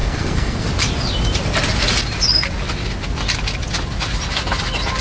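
Paper cupcake liners crinkling and rustling in irregular small crackles as they are handled and pushed onto a metal wire. A small bird gives one short high chirp about two seconds in.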